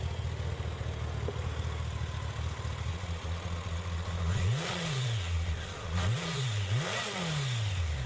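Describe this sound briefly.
Honda CBR1100XX Super Blackbird's inline-four engine idling steadily.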